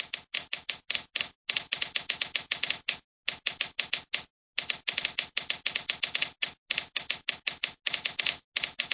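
Sampled typewriter key clacks from a typewriter-themed word processor, one clack per key typed. They come in quick runs of several a second, broken by brief pauses.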